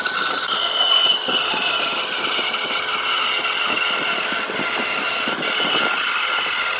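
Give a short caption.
Band saw running and cutting through a thick wooden block along a curved line, a steady whine of the blade in the wood.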